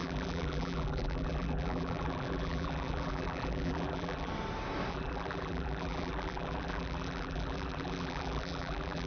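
Steady, loud rumbling machinery and ventilation noise of a boat-building factory floor.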